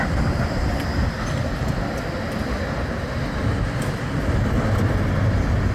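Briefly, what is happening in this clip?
Bombardier Flexity 2 trams running.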